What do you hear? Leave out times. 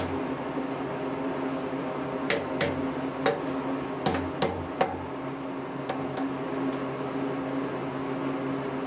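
Hand hammer striking a hot 3/8-inch square iron bar on the anvil as it is bent into a ring.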